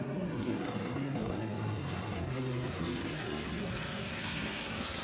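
Twin-engine piston propeller plane flying overhead, its engines giving a steady droning hum; a brighter rushing noise swells about three and a half seconds in as it passes.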